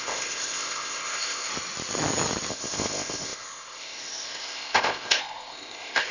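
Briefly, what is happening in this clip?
Angle grinder with a grinding wheel cleaning up the cut ends of metal tubes, taking the burrs off. It is switched on several times: its whine rises as it spins up and falls slowly as the wheel coasts down between passes, with a rough grinding noise as the wheel bites the metal.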